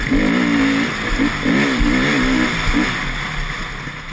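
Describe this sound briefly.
Enduro dirt bike engine revving up and easing off again and again as the bike is ridden hard, heard from the rider's helmet.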